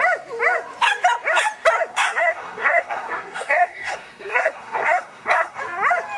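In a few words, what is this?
dog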